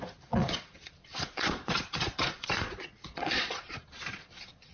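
A deck of tarot cards being shuffled by hand: an irregular run of quick snaps and taps of the cards.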